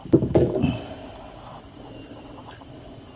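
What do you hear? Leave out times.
A steady high-pitched insect chorus drones without pause.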